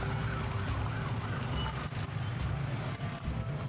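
Several motorcycles idling close by: a steady, low engine sound.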